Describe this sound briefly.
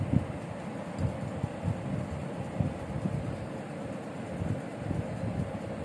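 Irregular low rumble of air buffeting a phone microphone, fluttering unevenly throughout.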